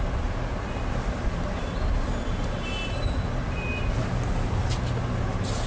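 Steady low rumble of road traffic going by, with a few faint higher tones partway through. Near the end there are some short rustles of paper as a page of the file is turned.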